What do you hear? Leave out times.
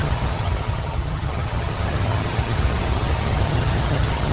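Gusting wind buffeting the microphone with a rumble that swells and eases, under a steady, evenly pulsed high chirping of insects.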